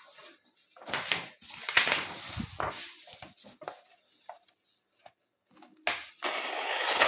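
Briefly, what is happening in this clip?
A sheet of printer paper rustles and crinkles as it is handled.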